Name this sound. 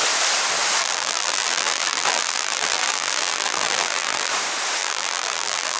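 rapids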